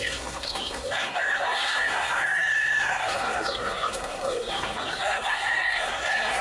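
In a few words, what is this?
chickens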